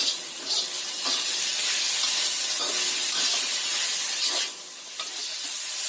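Chicken pieces stir-fried in a black wok in oyster and soy sauces, sizzling steadily while a metal spatula stirs them and scrapes and taps against the wok. The sizzle drops briefly about five seconds in.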